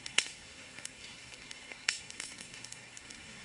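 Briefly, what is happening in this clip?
Wood campfire crackling.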